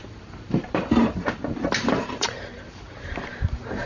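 A short rustle, then a scatter of small sharp clicks and light knocks as the push-button switch of a plug-in wall sconce is pressed and the lamp switches on.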